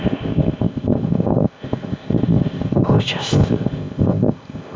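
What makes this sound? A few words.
wind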